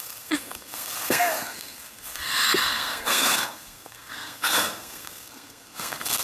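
A woman blowing short puffs of breath at a dandelion seed head, close to the microphone: about four puffs in the latter part, with a couple of brief vocal sounds before them.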